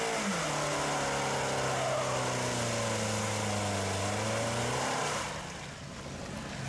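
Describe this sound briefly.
Car engine revving hard in repeated surges over a steady hiss of noise.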